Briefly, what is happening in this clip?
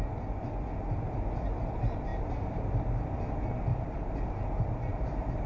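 Steady road and engine noise of a car driving at highway speed through a long road tunnel, heard from inside the car: a low, even rumble with no changes.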